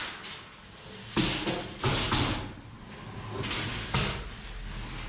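A long length of metal stock scraping and sliding as it is pulled out, with several sharp clanks among the scraping, the loudest about a second in and again near three and a half seconds in.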